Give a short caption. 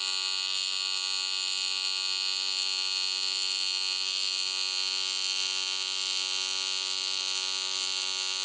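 AC TIG welding arc on aluminum, with the machine's adjustable amplitude at 30%: a steady buzz made of many even tones.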